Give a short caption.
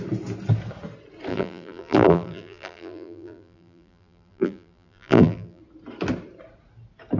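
Foamy slime being stirred and lifted with a paintbrush in a glass dish: irregular sticky, wet pops and squelches, a few of them sharp and loud.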